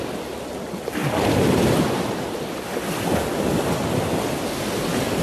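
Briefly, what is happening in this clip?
Heavy storm surf breaking and washing ashore in repeated surges, with wind rumbling on the microphone.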